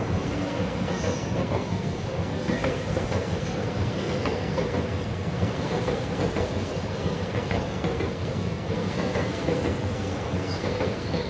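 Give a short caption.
A Shinkansen 0 series train running past on the rails: a steady rumble of wheels and cars, with thin high wheel squeals now and then.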